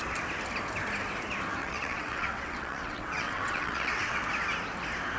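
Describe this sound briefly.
A large flock of rooks and crows circling over their winter roost, many birds calling at once in a dense, steady chorus of overlapping caws.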